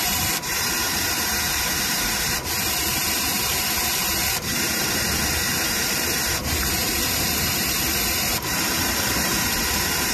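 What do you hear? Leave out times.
A small brushed gear motor and a vibration motor with an eccentric weight whir steadily together.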